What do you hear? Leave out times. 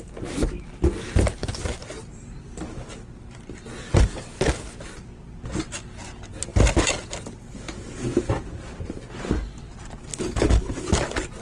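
Cardboard hobby boxes being handled and set down on a table.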